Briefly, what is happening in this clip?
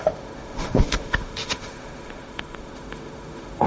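A cat eating from a stainless steel food bowl, making sharp clicks and knocks against the metal.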